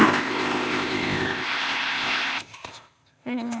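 Food processor running for about two and a half seconds, its blade chopping frozen tuna into icy shavings, then stopping suddenly.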